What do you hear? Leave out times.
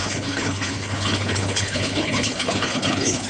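Hitachi ZX60 mini excavator's diesel engine running steadily.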